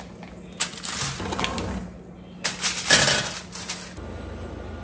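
Kitchen tongs clicking and tapping as mackerel fillets are laid on a foil-lined oven tray, with light crinkling of the foil. A little after four seconds in, this gives way to a steady low hum.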